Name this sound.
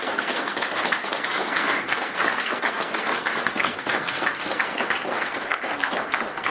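applause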